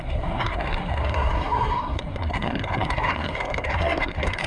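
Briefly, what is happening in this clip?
Mountain bike ridden fast along a dirt singletrack: steady low rumble of wind on the microphone and tyres on the trail.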